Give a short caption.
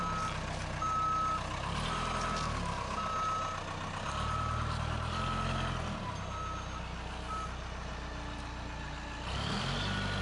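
Rough-terrain telescopic forklift driving, its engine running with a shifting note.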